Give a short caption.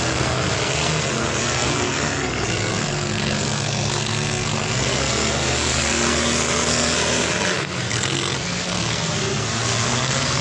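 Several junk cars racing on a dirt track, their engines running and revving together with overlapping pitches that rise and fall continuously.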